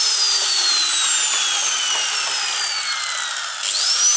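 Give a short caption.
Electric angle grinder whining at full speed and grinding the head of an old engine valve in several passes, shaping it into a valve seat cutter.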